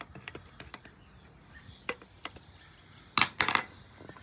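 Metal spoon and fork clinking and scraping against a stainless steel mixing bowl while stirring minced garlic into shredded potatoes: scattered light clinks, with a louder cluster of clinks about three seconds in.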